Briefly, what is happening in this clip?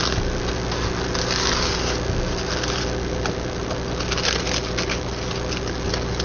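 Paper quilt pattern rustling and crinkling in short bursts as hands smooth it flat and pin it over fabric, with a steady low hum underneath.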